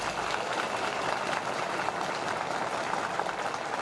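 A crowd clapping, a steady dense patter of many hands held at an even level.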